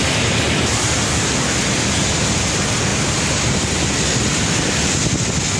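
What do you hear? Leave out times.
Steady loud rushing noise throughout.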